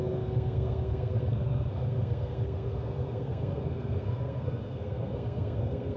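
Cabin noise of the Shanghai Maglev train accelerating through about 115 to 125 km/h: a steady low rumble with a faint whine that sits a little higher in pitch near the end.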